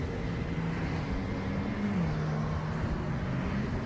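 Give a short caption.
A vehicle running.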